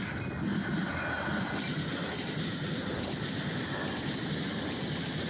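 Metra commuter train's stainless-steel bilevel coaches rolling past close by with a loud, steady rumble, steel wheels clacking over the rail joints.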